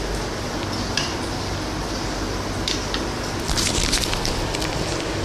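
A metal spoon stirring and knocking in a ceramic bowl of stewed tilapia: a few light clinks, most of them in a cluster about three and a half seconds in, over a steady low room hum.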